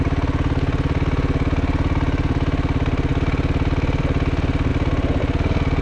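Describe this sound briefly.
Dirt bike engine running at low, fairly steady revs, heard close up from a camera mounted on the bike. The engine note shifts slightly a couple of times as the throttle changes.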